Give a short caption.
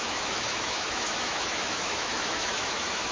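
Heavy rain falling on corrugated metal roofs and pouring off the eaves: a steady, dense hiss that does not let up.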